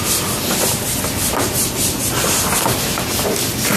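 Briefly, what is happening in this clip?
A felt whiteboard eraser rubbed back and forth across a whiteboard in repeated strokes, wiping it clean.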